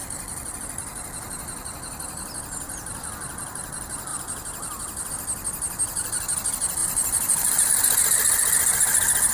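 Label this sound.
ornithopter motor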